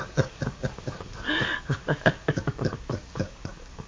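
People laughing in a quick run of short chuckles, with a breathy burst about a second in.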